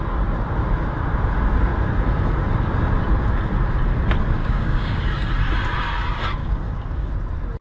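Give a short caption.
Steady road noise of a car driving on a highway, a low rumble of tyres and engine as heard from the car.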